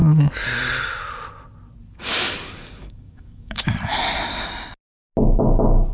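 A man sighing and breathing out heavily several times, a sign of nervous tension. About five seconds in the sound cuts off abruptly, and a short pulsed voice sound follows near the end.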